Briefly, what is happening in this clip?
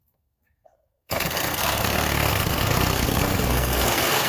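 Handheld cordless power tool cutting into corrugated metal siding, run in three bursts.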